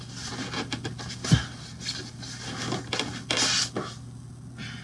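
Packaging being handled, with rustling and scraping as a statue part is taken out. There is a dull knock about one and a half seconds in and a louder rustle just before four seconds.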